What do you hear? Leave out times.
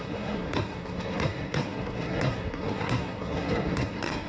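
Ligurian mortaletti, small black-powder mortars, going off one after another.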